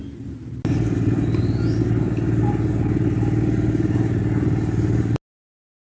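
A steady low mechanical hum, like a small engine running, that starts abruptly about half a second in and cuts off sharply near the end.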